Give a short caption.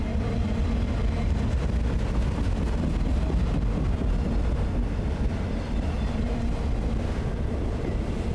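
Multilevel autorack freight cars rolling past: a loud, steady rumble and rattle of steel wheels on the rails.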